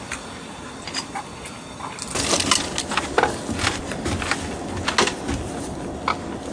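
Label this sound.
handling objects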